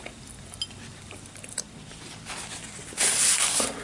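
A sandwich being chewed, with small wet mouth clicks, then about three seconds in a paper napkin wiped across the mouth in two rough, rustling swipes, the loudest sound.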